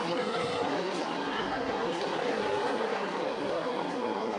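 Offshore racing powerboat's engines running hard at speed: a steady drone over the hiss of the hull through the water.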